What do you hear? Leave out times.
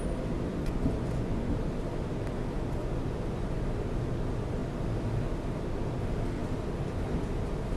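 Electric suburban train running between stations, heard inside the carriage.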